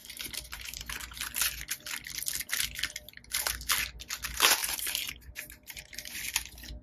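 Clear plastic bag crinkling and rustling in irregular crackles as hands open it and pull out a camera neck strap.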